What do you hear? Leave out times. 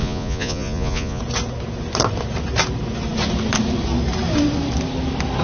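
A few light clicks and taps as a disassembled iPhone 6s Plus is handled and set down on a silicone repair mat, over a steady low hum.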